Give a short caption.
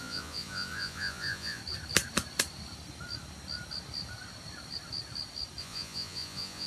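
Insects trilling in a steady, fast high pulse, with a few sharp double claps.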